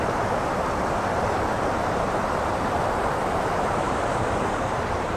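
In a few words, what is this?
creek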